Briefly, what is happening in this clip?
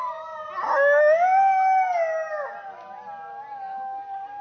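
Coyote howling.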